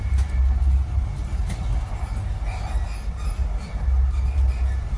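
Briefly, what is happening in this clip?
A Mark 3 coach of an HST train running at speed, heard from inside the passenger cabin: a steady, loud low rumble of wheels on rail, with a few faint clicks.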